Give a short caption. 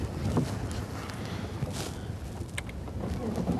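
Wind buffeting the microphone in an open fishing boat, a steady low rumble with a few sharp knocks and rustles of gear and clothing.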